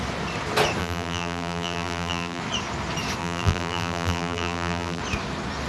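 A small bird chirping over and over, short hooked notes a few times a second, over a steady low rumble. A single sharp knock sounds about three and a half seconds in.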